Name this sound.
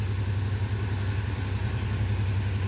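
diesel locomotive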